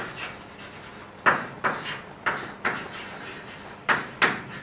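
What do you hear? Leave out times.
Someone writing on a lecture board: an irregular run of short, sharp taps and scrapes, often two or three close together.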